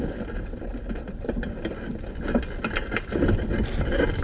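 Dry corn stubble crackling and rustling in irregular clicks as a person shifts and stands up in it under a hang glider, over a steady low wind rumble on the microphone.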